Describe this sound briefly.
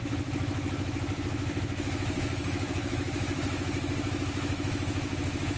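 Log bandsaw mill's engine running steadily at idle, with a rapid, even pulse.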